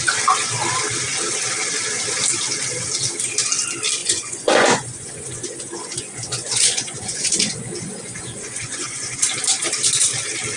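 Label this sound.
cooking pot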